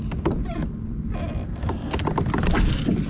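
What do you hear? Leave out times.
Handling noise aboard a plastic fishing kayak: fishing rod, reel and gear knocking and clicking against the hull.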